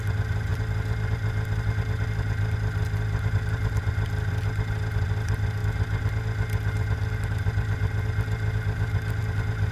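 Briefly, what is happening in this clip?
Arctic Cat ZR 500 snowmobile's two-stroke engine idling steadily with the sled standing still.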